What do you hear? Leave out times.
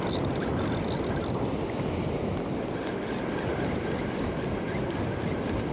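Steady wash of ocean surf mixed with wind buffeting the microphone, an even rushing noise with no distinct events.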